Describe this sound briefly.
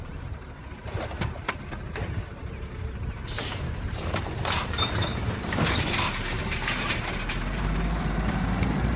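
Heil automated side-loading garbage truck pulling up to the curbside carts.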